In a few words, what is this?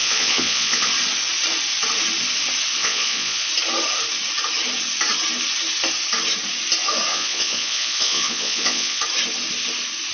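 frying vegetables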